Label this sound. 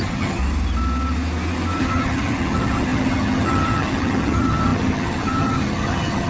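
wheel loader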